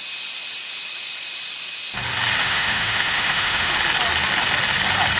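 Steady hiss. About one and a half seconds in, a fuller mechanical running noise with a low hum joins it: a miniature belt-driven grain mill running while rice is poured into its hopper.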